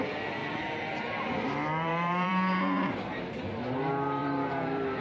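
Cattle mooing: two long, drawn-out moos, the first about two seconds in and a lower one about four seconds in, with the end of an earlier moo at the very start.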